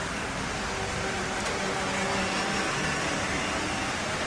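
Steady rushing noise with no clear single source, with a single faint click about two seconds in.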